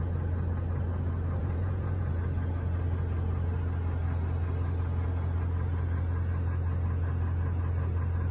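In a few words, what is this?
hum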